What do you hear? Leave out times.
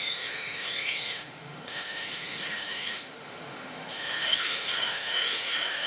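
Steel axe head being ground on a motor-driven grinding wheel: a harsh, high-pitched grinding, broken by several short pauses as the head is lifted off the wheel.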